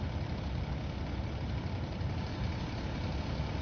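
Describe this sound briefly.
Low, steady rumble of road vehicle engines as a slow line of vehicles led by a fire engine approaches.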